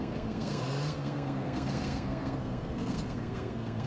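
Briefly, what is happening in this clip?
Yamaha Banshee 350 two-stroke twin quad engine under way.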